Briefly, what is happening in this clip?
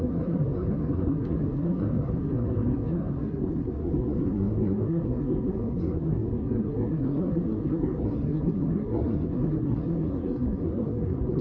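Steady cabin noise inside an Airbus A321neo at cruise: a constant low rumble of engines and airflow along the fuselage.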